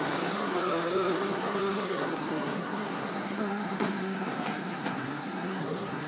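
Heavy machinery engines of an excavator and a loaded dump truck running steadily, with three sharp knocks about halfway through, the first the loudest, as the excavator bucket swings over and drops soil and clods onto the heaped load in the steel truck bed.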